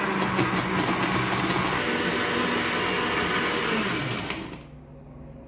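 Electric countertop blender blending a banana and apple milkshake. It starts abruptly and runs at a steady pitch for about five seconds, then is switched off and spins down.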